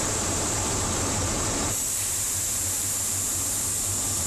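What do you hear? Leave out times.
Avro Lancaster's four Merlin V12 engines droning at low power with rushing air and airframe noise, heard from inside the nose as the bomber rolls down the runway after touchdown.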